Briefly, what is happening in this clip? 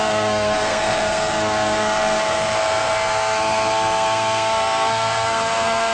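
Star Mazda race car's Mazda rotary engine running at high revs under steady throttle, heard from on board.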